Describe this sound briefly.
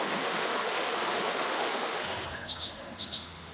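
Water of a mountain stream rushing over rocks.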